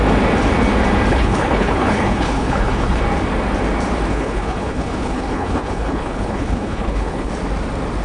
縱貫公路, Xiangshan Dist., Hsinchu City - Next to the railroad tracks
Next to the railroad tracks, The train passes by, traffic sound, There is a group of old people playing cards across the tracks, Zoom H2n MS+XY